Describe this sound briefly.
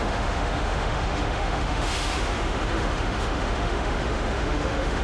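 Tractor diesel engine running steadily under load as it draws a heavy semi-trailer down steel unloading ramps, with a few knocks and a brief metallic squeak.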